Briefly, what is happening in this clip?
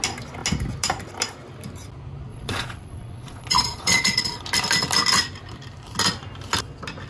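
Dishes and cutlery clinking and clattering in several short bursts of sharp knocks, some with a brief ring, over a steady low hum.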